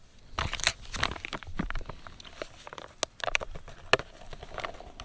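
Plastic packet of amprolium (Corid) powder crinkling and crackling irregularly as the powder is measured out into a glass measuring cup.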